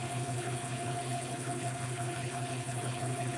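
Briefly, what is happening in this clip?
Metal lathe running at a steady speed: a steady whine over a motor hum.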